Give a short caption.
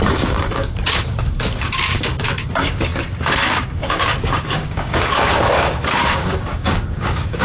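Lengths of white vinyl siding and trim clattering, rattling and scraping as they are picked up and handled, with scattered sharp knocks and footsteps on brick pavers.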